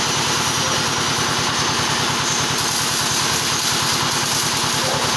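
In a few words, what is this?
CNC router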